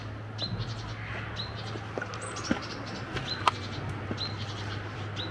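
A small bird repeating a short, high chirp about once a second, with a couple of sharp clicks and a steady low hum beneath.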